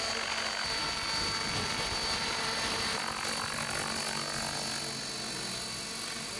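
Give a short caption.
Radio-controlled scale Hughes 500 model helicopter flying low: steady rotor and drive noise with a high whine.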